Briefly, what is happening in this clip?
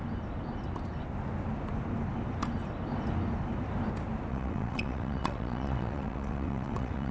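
Outdoor ambience: a steady low rumble with scattered sharp ticks and a few short high chirps.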